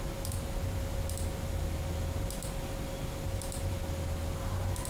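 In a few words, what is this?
computer keyboard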